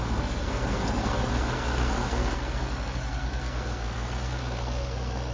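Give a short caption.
Heavy diesel engine of earthmoving machinery running steadily under load.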